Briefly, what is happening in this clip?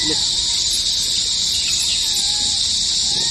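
Steady high-pitched drone of insects, with a few faint short calls that rise and fall.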